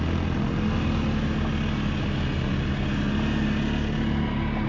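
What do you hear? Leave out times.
ATV engine running steadily as the quad is ridden over rough grassy ground.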